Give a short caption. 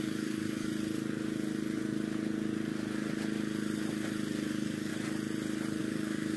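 Small stationary engine on a wooden stand running steadily at a constant speed, with an unchanging hum throughout, while rice is threshed.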